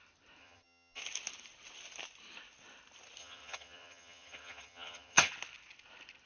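Dry grass and brittle brush crackling and snapping as someone pushes through it on foot, with irregular sharp snaps and one sharp crack about five and a half seconds in. The sound cuts out briefly a little over half a second in.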